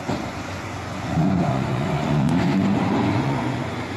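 A car going by on a city street, its engine sound rising for about two seconds through the middle and then fading, over steady street noise.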